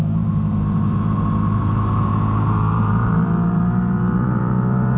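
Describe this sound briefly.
Stock 2022 Yamaha R7's 689 cc parallel-twin engine running hard, heard from an onboard camera, its pitch climbing slowly and steadily as the bike accelerates in one gear.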